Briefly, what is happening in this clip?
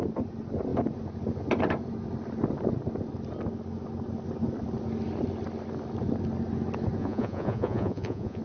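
A fishing boat's motor humming steadily, with gusts of wind on the microphone and rushing water along the hull coming and going in several surges.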